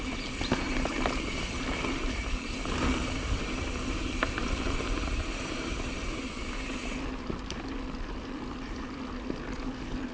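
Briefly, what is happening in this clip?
Mountain bike rolling along a dirt forest trail: steady tyre and frame noise, with a high hiss that comes and goes in stretches.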